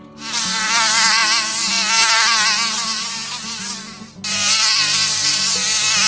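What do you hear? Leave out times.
Mosquito whining in flight, a high buzz wavering in pitch and swelling louder and softer as it passes.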